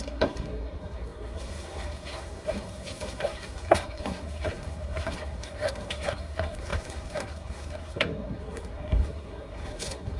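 Wooden spoon stirring and scraping shredded chicken in a cast-iron Dutch oven, with irregular knocks of the spoon against the pot, a few of them sharper. A steady low hum runs underneath.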